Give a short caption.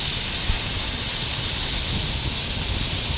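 Pressure cooker venting steam through its pressure valve in a steady, loud hiss. This is the pot releasing its built-up pressure.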